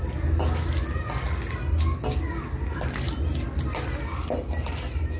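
A hand squishing and kneading raw chicken pieces in a thick curd-and-spice marinade in a stainless steel bowl: wet squelches and irregular small clicks of meat and fingers against the metal, one sharper click about four and a half seconds in.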